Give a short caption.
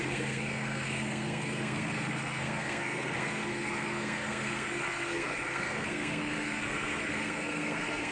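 Racing V8 on an engine dynamometer running loud and steady, held at a constant speed with no change in pitch.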